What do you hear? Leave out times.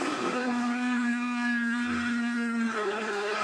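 Ridgid JobMax 24-volt cordless multi-tool running under load while making a cut: a steady motor whine whose pitch wavers and dips as the blade bites.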